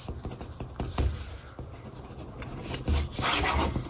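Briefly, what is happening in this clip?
A Pentel Rolling Writer's plastic tip writing on paper: faint, short scratchy strokes of handwriting.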